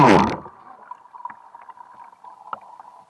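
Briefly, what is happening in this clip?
Arrow Shark RC boat's motor running hard, its whine rising and falling in pitch with the throttle, over the rush of water spray along the hull.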